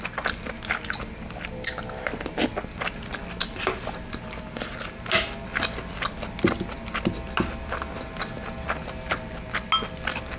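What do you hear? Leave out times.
Close-miked eating of budae jjigae: chewing and mouth sounds with scattered sharp clicks of a spoon and chopsticks against the pot.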